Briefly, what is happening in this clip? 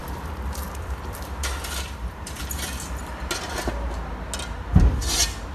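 Long-handled broom sweeping gravel and litter across a dirt yard.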